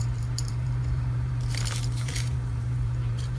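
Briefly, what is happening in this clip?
Liquid bubbling in a frying pan on the stove, crackling and spitting in short scattered bursts over a steady low hum.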